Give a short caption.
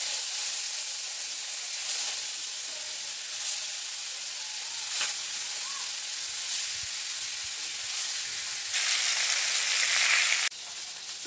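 Pieces of turmeric-coated fish sizzling in hot oil in a kadai.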